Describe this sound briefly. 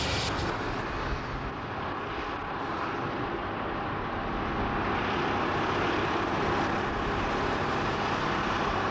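Heavy construction machinery working: the diesel engines of cable excavators and other site machines running steadily, a loud continuous noise with a low engine hum underneath.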